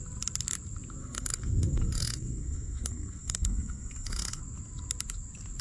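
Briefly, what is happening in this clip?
Outdoor ambience by a lake: a steady high-pitched insect trill, a low rumble of wind on the microphone, and a scatter of short clicks and brief rustles.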